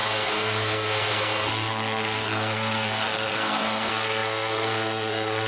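Small engine of a handheld thermal fogging machine running steadily, a loud, even, low drone with a hissing rush on top, as it sprays disinfectant fog.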